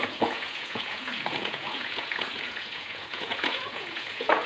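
Metal spoon clinking and scraping against a pot as soy sauce is spooned onto raw chicken giblets, a few sharp clicks over a steady hiss.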